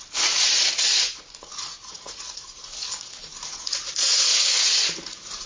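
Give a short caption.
Close-miked eating of sugar-coated sour gummy tape pulled off a plastic roll dispenser: sticky chewing and a crackly, crinkling rustle, with several louder bursts of rustling.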